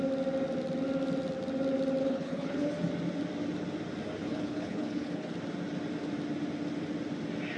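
Tugboat's diesel engines running steadily under load while pushing a barge: a constant drone with a humming tone that rises slightly about two and a half seconds in.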